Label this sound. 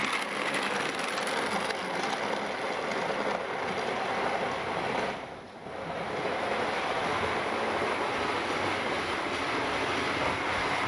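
model train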